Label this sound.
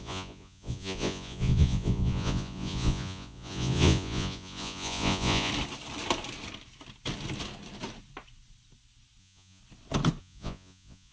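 plastic bag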